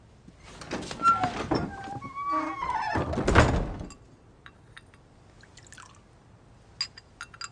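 A tray with porcelain bowls set down on a wooden table: rustling and light clatter building to one loud thunk about three and a half seconds in, followed near the end by a few small clinks of porcelain.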